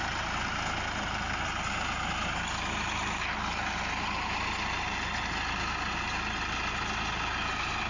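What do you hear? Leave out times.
Sonalika RX 47 tractor's diesel engine running steadily while it drives a Kartar round baler through straw, the baler working behind it.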